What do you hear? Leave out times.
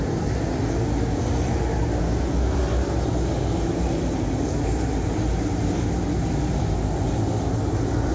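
Several dirt late model race cars' V8 engines running at racing speed around a dirt oval. Their sound blends into one loud, steady drone with no pauses.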